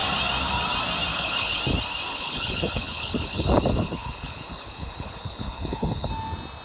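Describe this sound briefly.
Class 350 Siemens Desiro electric multiple unit pulling away, its running noise and high motor whine fading as it draws off.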